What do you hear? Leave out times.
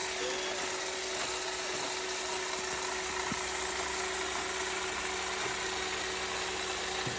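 iRobot Roomba robot vacuum running: a steady whirr of its vacuum fan and brushes with a constant hum underneath.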